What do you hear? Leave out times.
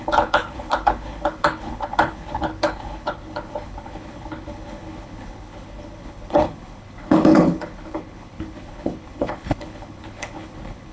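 Hand tap in a T-handle tap wrench being worked back and forth to thread a binding-insert hole in a ski through a metal centering guide: a run of small metallic clicks and clinks with a faint ring, coming in clusters. One louder metal clank comes late on.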